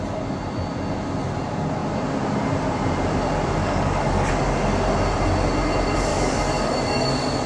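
A pair of Norfolk Southern EMD SD40E diesel locomotives running light past at low speed: a steady deep engine rumble that grows louder over the first few seconds and then holds, with a thin high whine above it.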